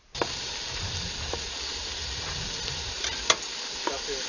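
Ground beef sizzling as it browns in a pot on a gas camp stove, stirred with a utensil that clicks sharply against the pot a few times. The sizzle starts suddenly just after the beginning.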